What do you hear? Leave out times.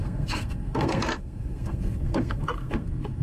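Hard plastic clicks and rattles as a pickup's headlight assembly is worked loose and pulled out of the front end.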